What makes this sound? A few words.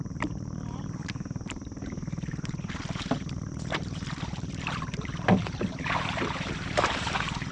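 water splashing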